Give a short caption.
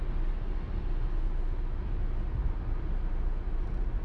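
Tire and wind noise inside a Toyota Prius Prime cabin, driving in EV mode so no engine is running: first at about 65 mph on Toyo Nano Energy tires.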